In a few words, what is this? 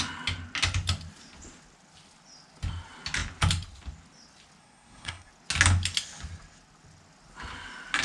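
torque wrench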